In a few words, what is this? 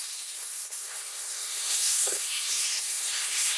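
spray foam can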